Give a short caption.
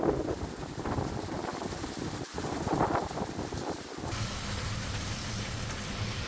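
Heavy rain pouring down onto a street and parked cars.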